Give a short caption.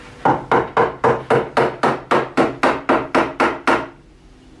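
Pneumatic nail gun firing nails into wooden boards.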